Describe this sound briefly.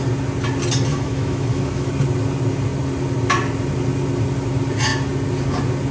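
A steady low electrical hum.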